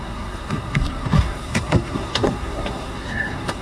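Clicks and knocks inside a car as a car door is unlatched and opened and someone moves out of the seat, with one short beep about three seconds in.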